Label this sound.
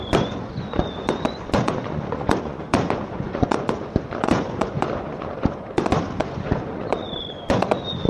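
fireworks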